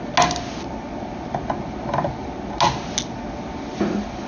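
Flush cutters snipping the excess lead wire off a freshly soldered resistor: a sharp click about half a second in, and another sharp click near three seconds in.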